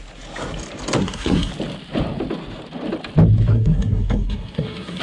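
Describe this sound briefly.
Thumps and knocks of a canoe hull being handled, with scraping between them.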